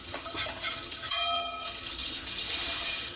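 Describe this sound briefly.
A cauliflower fritter sizzling as it fries in oil in a skillet, a steady hiss.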